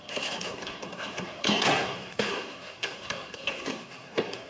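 Thin license-plate metal scraping and clicking against the rusted sheet metal of a Chevy C10's cab corner as it is worked into a rust slot, a series of irregular sharp clicks and knocks.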